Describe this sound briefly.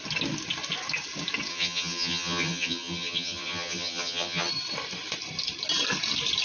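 Peeled potato pieces sizzling and crackling as they fry in hot oil in a stainless steel pressure cooker pot.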